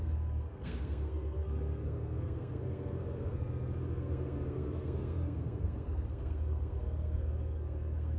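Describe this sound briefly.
Inside a diesel transit bus.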